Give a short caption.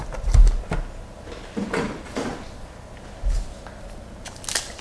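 Trading-card pack wrappers crinkling and tearing as packs are opened by hand, in several bursts of rustling with a few light clicks.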